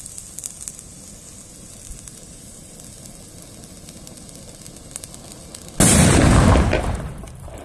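Funke Tuono Gold 20 firecracker: its fuse hissing steadily, then one loud bang about six seconds in that echoes away over about two seconds.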